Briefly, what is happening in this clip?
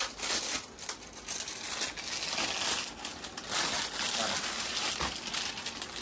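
Bed sheet packaging crinkling and rustling as a pack is handled and torn open.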